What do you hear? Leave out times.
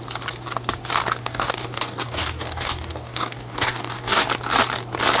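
Plastic card-pack wrapping crinkling and crackling as gloved hands handle and open it, in quick irregular rustles.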